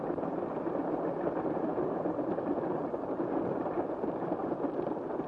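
Propeller airplane engines running with a steady drone, heard on an early-1930s film soundtrack.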